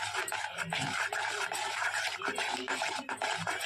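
Continuous rustling with frequent small clicks and taps, the sound of hands handling things at close range.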